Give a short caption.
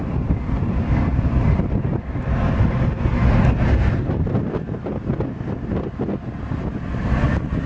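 Wind buffeting the microphone over the steady low rumble of a ship's engines on an open ferry deck.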